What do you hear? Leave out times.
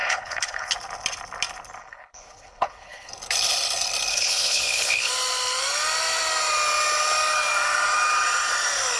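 Metal clicks and scraping as the cap is worked loose from a creosote-stuck stovepipe flue.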